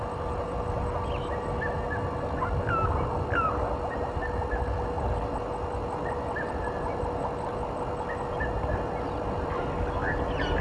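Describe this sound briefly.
Wild birds calling in short, scattered chirps and quick rising notes over a steady low hum and a low rumbling background.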